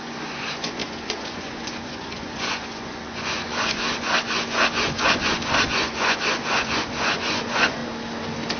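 Shop rag being scrubbed back and forth inside the freshly honed bore of a drum-brake wheel cylinder held in a vise, wiping out hone residue and brake cleaner. A few light rubs at first, then a quick, even scrubbing of about four strokes a second from about three and a half seconds in, stopping near the end.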